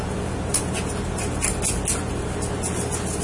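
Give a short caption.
Metal tool scraping the scales off a raw pink snapper in quick, scratchy strokes against the grain, over a steady background hiss.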